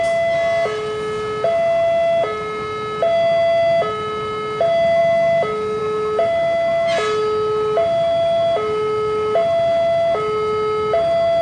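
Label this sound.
crossing alarm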